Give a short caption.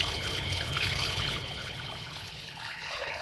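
Tap water running into an enamel pot while a hand rinses the pieces inside.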